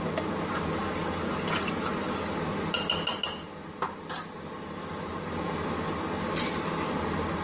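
A metal spoon stirs a watery curry in a pressure cooker. About two and a half seconds in come a few quick ringing metallic clinks, and a moment later two more clinks as the spoon is set down.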